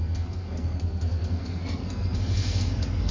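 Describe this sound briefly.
Air horn of an approaching Lake State Railway diesel locomotive, a GP40M-3, blowing repeatedly.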